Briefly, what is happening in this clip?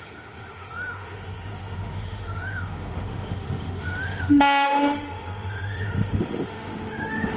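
WDG4 diesel locomotive approaching and passing, growing steadily louder with a low engine drone.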